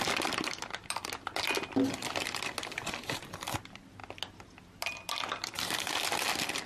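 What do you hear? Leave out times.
A clear plastic bag crinkling in bursts as a hand rummages through dried soapnut (reetha) shells, with light clicks of the brittle shells being dropped one by one into a glass bowl.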